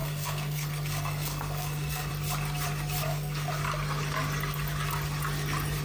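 Metal whisk stirring a thin apple-molasses mixture in a stainless steel pot: soft, irregular liquid sloshing with faint light scrapes, over a steady low hum.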